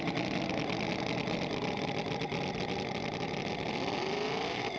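Miniature scale V8 model engine running at high speed, a dense rapid buzzing, with its pitch rising about four seconds in as the throttle is opened.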